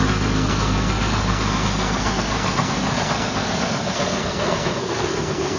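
A train locomotive's engine running with a steady low drone that slowly grows quieter.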